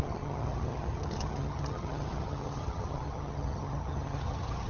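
Steady low rumbling noise on the camera's microphone, with a few brief clicks and crackles.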